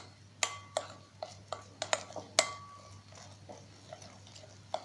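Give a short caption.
Metal spoon stirring thick flour batter in a glass bowl, clinking against the bowl's side many times at an irregular pace, a few strikes ringing briefly. A steady low hum runs underneath.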